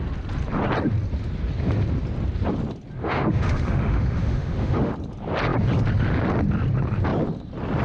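Wind buffeting the microphone of a helmet-mounted camera while a downhill mountain bike's tyres run fast over a dirt and gravel track, as a continuous rumble with a few short louder surges of tyre and gravel noise and two brief dips.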